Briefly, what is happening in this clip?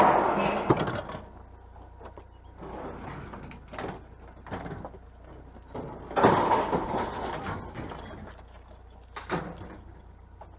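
Scrap metal clanking and crashing as pieces are tossed off a wooden trailer bed onto a scrap pile: several separate loud crashes with quieter rattling and clinking between them.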